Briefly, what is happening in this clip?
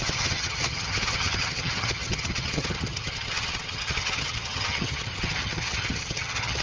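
Stick (SMAW) welding arc on steel: a steady crackling sizzle as the electrode burns along the joint of a plate end cap on a steel pipe, without a break.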